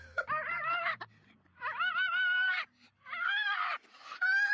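A dog howling in four high, wavering calls, each about a second long and rising in pitch as it starts.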